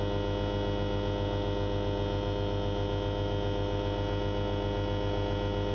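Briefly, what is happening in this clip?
Alisport Silent-in self-launching motorglider's engine running at a constant power setting, a steady drone with a strong low hum that does not change pitch, heard inside the cockpit.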